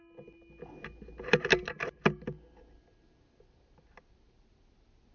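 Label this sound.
air rifle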